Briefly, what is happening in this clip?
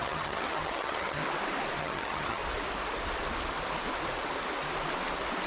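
A shallow stream running over stones and rocks, a steady rush of water.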